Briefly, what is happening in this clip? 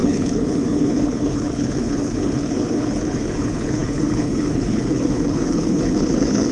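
N-scale Minitrix V160 diesel locomotives running in double traction with a freight train: a steady whir of the small motors and wheels rolling on the rails.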